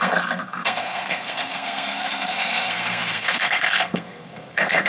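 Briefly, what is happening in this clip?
Steel pachinko balls rolling and clattering through a homemade ball coaster: a few separate clicks.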